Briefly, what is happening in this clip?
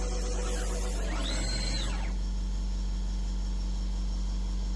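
Small CNC lathe turning an aluminium bar: the spindle motor whines steadily over the cutting noise.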